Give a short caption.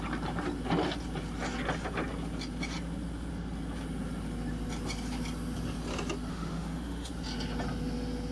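Cat 434E backhoe loader's diesel engine running steadily while its backhoe bucket digs into a pile of paving stones.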